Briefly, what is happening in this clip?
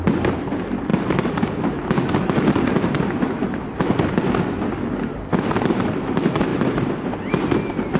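Fireworks display: aerial shells bursting overhead in a dense, continuous run of bangs and crackling.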